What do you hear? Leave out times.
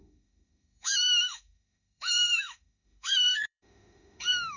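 Kittens mewing in high, thin calls. One kitten gives about seven drawn-out mews.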